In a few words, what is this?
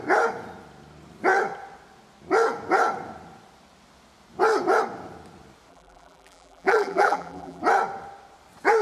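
dog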